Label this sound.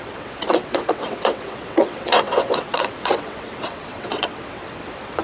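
handling noise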